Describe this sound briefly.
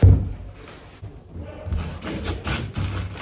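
Knocks and rustling of things being handled.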